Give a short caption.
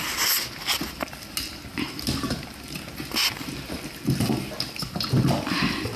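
Soft coated wheaten terrier puppies, five weeks old, eating raw chicken together from a metal bowl.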